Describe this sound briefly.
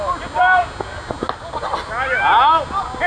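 Players and spectators shouting and calling out across an outdoor ball field.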